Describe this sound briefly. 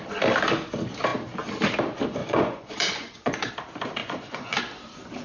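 Hands working the plastic air filter housing of a BMW N63 engine back into place around a new air filter: irregular rubbing and scraping of plastic, with a few sharp clicks and knocks.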